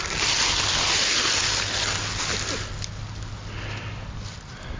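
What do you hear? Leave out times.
Footsteps crunching through dry fallen leaves.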